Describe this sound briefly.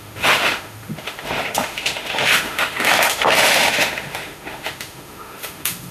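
Snow crab leg shells being cracked and snapped apart by hand.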